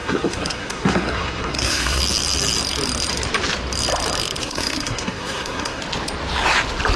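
Fishing reel clicking as a hooked trout is reeled in, a fast run of fine ratcheting clicks about one and a half seconds in that lasts about two seconds.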